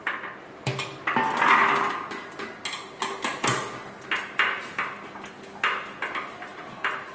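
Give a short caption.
Screwdriver clicking and scraping on the screws around the flange of a small cement mixer's metal drum as the screws joining the upper and lower drum halves are tightened, with irregular clicks and light metallic pings from the drum.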